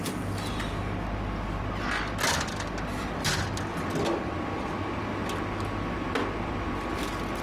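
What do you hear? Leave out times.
Cupboard doors being handled, knocking and clicking a few times.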